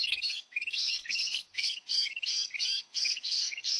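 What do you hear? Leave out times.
Ruby-throated bulbul (kutilang emas) giving a dense, unbroken stream of rapid, shrill distress calls of the kind a bulbul makes when pinned or held, a recording used as a lure for small birds. There are a few faint low thumps under the calls.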